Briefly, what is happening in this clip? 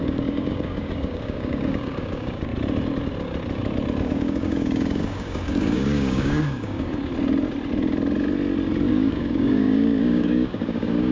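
KTM 300 two-stroke dirt bike engine under way on a trail, its revs rising and falling over and over with the throttle.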